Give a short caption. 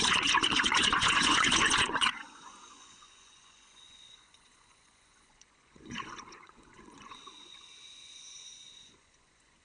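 Scuba breathing heard underwater through a regulator.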